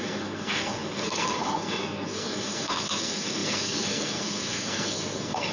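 A spoon clinking and tapping against glass mugs as thick beaten coffee paste is scooped into them: a handful of light clinks, a few with a short glassy ring, the loudest near the end.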